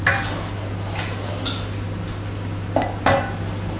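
A spoon stirring a thick curry in a non-stick pan: a few soft, scattered taps and scrapes against the pan, over a low steady hum.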